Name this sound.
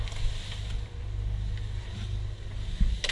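boat engine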